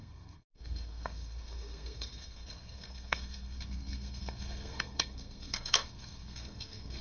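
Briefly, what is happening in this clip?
Table knife cutting through a crisp pan-toasted sandwich on a ceramic plate: crackly crunching of the crust with a few sharp clicks of the blade against the plate, over a steady low hum.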